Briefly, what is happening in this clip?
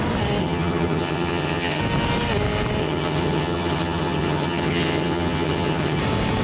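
Suzuki GSX-R1000R's inline-four engine at high revs under full throttle, its pitch climbing slowly as the bike gains speed.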